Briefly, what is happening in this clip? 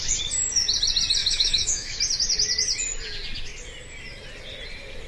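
Birds singing and chirping, with repeated short, rapid high trills from several birds, over a steady background hiss.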